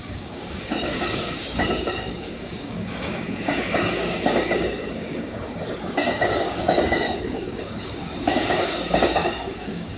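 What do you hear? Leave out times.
Amtrak Pacific Surfliner passenger train's bi-level coaches rolling past close by.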